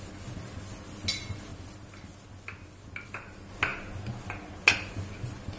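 Wooden rolling pin rolling out a thin sheet of maida dough on a worktop: a quiet rubbing with light irregular taps and clicks as the pin knocks the surface, the sharpest knock a little over four and a half seconds in.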